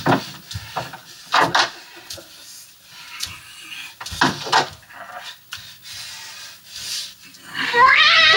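A cat meowing: one long, wavering meow near the end, after a few soft knocks and shuffles.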